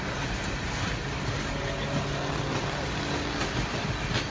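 Norfolk Southern open-top coal cars, which the railfan takes to be empty, rolling past on the rails: a steady rumble of steel wheels on track.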